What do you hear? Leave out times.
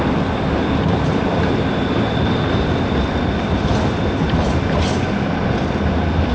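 Articulated low-floor tram rolling along curved track with a steady rumble.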